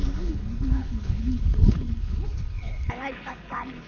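A high-pitched voice making wordless sounds over low wind rumble on the microphone. The rumble cuts off abruptly about three seconds in, and a few quick, high rising-and-falling calls follow.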